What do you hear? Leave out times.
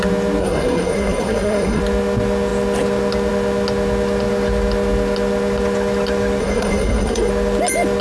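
Hand soldering on a circuit board: faint ticks and small clicks from the iron tip and solder wire on the socket pins over a steady electrical hum.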